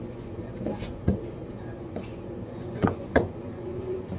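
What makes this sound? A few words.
knife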